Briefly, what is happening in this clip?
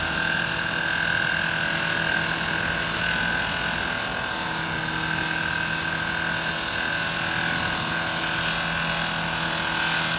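Vehicle engine running steadily and loudly.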